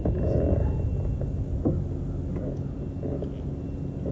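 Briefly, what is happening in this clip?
Low rumble with scattered light knocks and handling sounds in an aluminum jon boat while a small largemouth bass is reeled in and lifted from the water.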